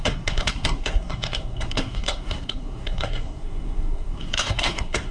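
Typing on a computer keyboard: a fast run of keystrokes, then scattered taps and a short pause, then another quick cluster about four and a half seconds in. A faint steady low hum sits underneath.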